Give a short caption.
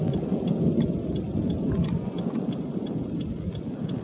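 Rain drumming steadily on a vehicle's roof during a thunderstorm, with a rapid light ticking above it.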